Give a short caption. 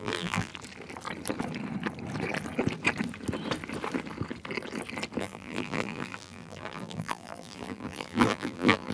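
Close-miked biting and chewing of a sauce-glazed roast chicken drumstick (BBQ Jamaica drumstick): a steady run of many small clicks and smacks of mouth and meat.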